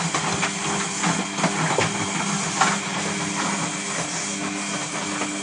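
Samsung WF6520N7W front-loading washing machine running its wash cycle: a steady motor hum with a light hiss and a few faint knocks.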